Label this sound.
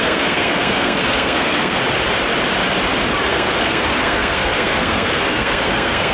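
rain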